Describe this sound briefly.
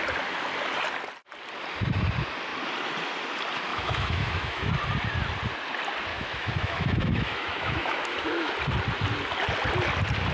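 Shallow seawater washing and lapping, with wind buffeting the microphone in gusts.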